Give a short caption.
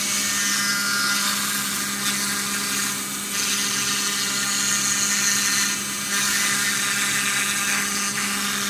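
Water-cooled CNC router spindle milling aluminium sheet: a steady hum under a high cutting whine and the hiss of chips being thrown.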